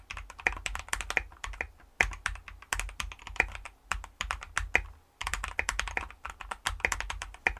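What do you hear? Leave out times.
Typing on a modded Epomaker EP84 mechanical keyboard with Akko CS Silver linear switches and Tai-Hao OEM-profile PBT keycaps; the case is dampened with EVA foam and tape, and the stabilizers have the Plumber's mod.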